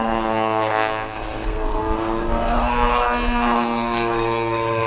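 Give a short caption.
Radio-controlled scale propeller model airplane flying past, its engine droning.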